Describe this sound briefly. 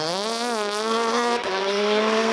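Hyundai i20 WRC rally car's 1.6-litre turbocharged four-cylinder engine driven flat out, revving up and dropping again and again through gear changes as the car is thrown into slides, with tyre squeal.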